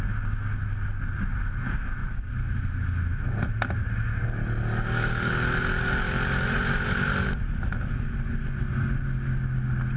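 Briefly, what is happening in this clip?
Audi RS6 C7's twin-turbo V8 heard close at the tailpipe of its HMS aftermarket exhaust while driving, the engine note rising and falling as it pulls through the revs.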